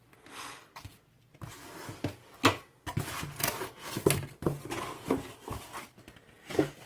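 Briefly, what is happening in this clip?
Cardboard record mailer being opened and handled: flaps bending and sliding, crumpled packing paper rustling, and the vinyl LP pulled out. It comes as irregular rustles, scrapes and light knocks.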